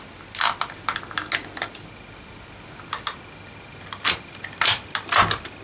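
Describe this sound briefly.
Scattered sharp clicks and knocks of hard plastic as an SJ4000 action camera is handled and fitted into its clear waterproof housing, which fits tightly and creaks.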